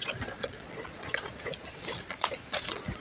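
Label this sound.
dog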